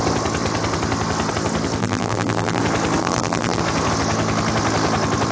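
Helicopter rotor chopping in a fast, even beat with a steady low hum, the background sound of live road-race television coverage.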